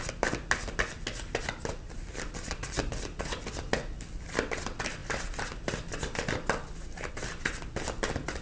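Tarot cards being shuffled by hand, a faint, continuous run of soft, irregular card clicks.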